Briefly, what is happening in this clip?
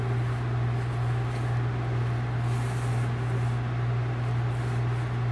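Steady low hum over an even background hiss.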